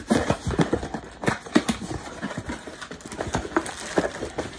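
Cardboard product box being handled close to the microphone: a run of irregular taps and knocks.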